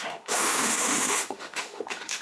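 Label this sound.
water tap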